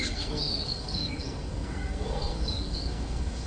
Nice pond in this village, sounds of nature. Recorded with a Zoom h2n.